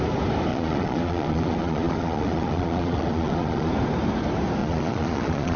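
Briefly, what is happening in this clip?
Steady rush of ocean surf breaking and washing up the beach, with wind rumbling on the microphone.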